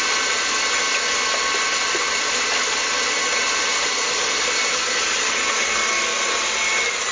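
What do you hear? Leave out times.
KitchenAid stand mixer's motor running steadily with a whine as its flat beater creams cream-cheese cheesecake batter.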